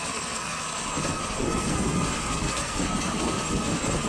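Small engine-driven concrete cutting saw running steadily, with a constant whine over the engine noise. From about a second in the sound gets louder.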